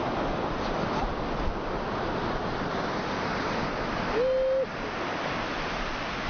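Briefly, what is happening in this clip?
Ocean surf washing on a beach, with wind buffeting the microphone.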